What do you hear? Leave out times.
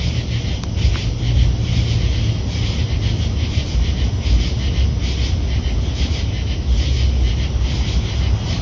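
Steady chorus of night-singing insects, a fast even pulsing, over a low rumble.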